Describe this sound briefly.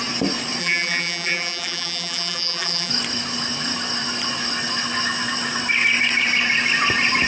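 Crickets chirring steadily throughout, with a few sharp metallic clicks from multi-tool implements and small scissors being opened and handled.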